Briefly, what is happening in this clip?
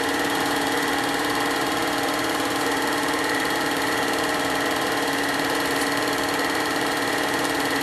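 Film projector running steadily: a constant motor whir with a fixed-pitch hum and hiss, no other sounds.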